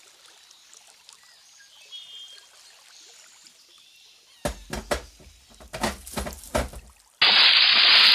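A run of sharp knocks and heavy thuds about halfway through, then a loud rush of water like a splash or pour, fading near the end.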